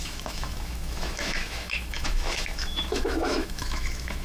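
A jelly bean being chewed close to a microphone: many small mouth clicks and smacks.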